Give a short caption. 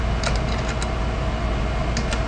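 Hex wrench clicking in a truss rod nut as a new nut is turned onto a Fender Stratocaster's truss rod. The light metal clicks come at irregular intervals over a steady low hum.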